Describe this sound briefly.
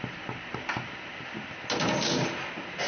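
Hand hammer striking a steel tool wedged at the aluminium case of a Nissan JF017E CVT to break the case halves apart.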